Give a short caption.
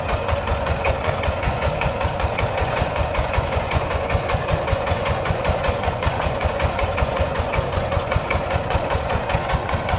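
Two-wheel power tiller's single-cylinder diesel engine running steadily with an even, rapid beat as it pulls a loaded trolley along a dirt track.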